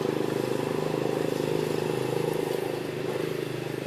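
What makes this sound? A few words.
engine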